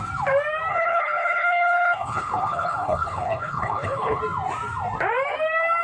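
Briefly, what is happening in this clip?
Ambulance siren sounding continuously.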